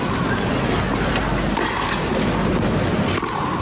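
Tennis ball struck by racquets back and forth in a grass-court rally: three sharp hits about a second and a half apart, over a steady background hiss.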